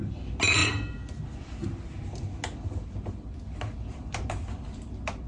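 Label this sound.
canning funnel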